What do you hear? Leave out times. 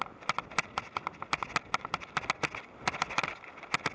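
Mongoose XC Salvo Comp full-suspension mountain bike riding fast over a bumpy dirt trail: a constant rapid clatter of sharp rattles and knocks from the bike, over tyre and wind noise.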